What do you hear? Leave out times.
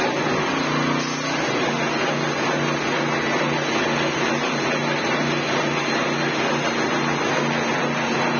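Putty spray machine running steadily, a low machine hum under the continuous hiss of wall putty spraying from the gun.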